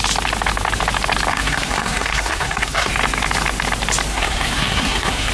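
A dense, rapid, irregular clatter of small hard objects rattling, steady in level with a few sharper clicks.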